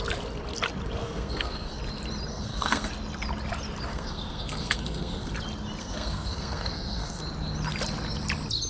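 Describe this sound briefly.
Kayak paddle strokes: the blades dip into the water and drip, making many short splashes and patters at irregular intervals, while small birds chirp in short calls. A steady low rumble runs underneath.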